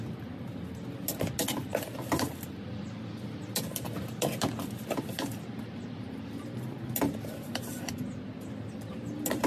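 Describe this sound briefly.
Chunky potting mix with orchid bark being scooped by hand from a plastic bag into a ceramic pot.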